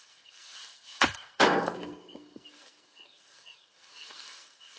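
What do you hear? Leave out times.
An axe splitting a log on a wooden chopping block.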